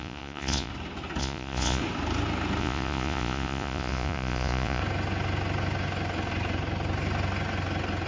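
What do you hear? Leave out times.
Swaraj 843 XM tractor diesel engine idling with a steady low hum.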